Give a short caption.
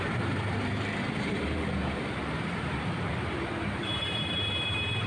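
Steady hiss of rain falling on a town street, with the low rumble of passing traffic.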